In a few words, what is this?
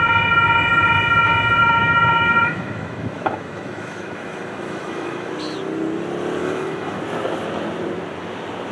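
train horn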